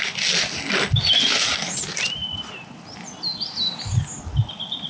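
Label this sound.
soil scraping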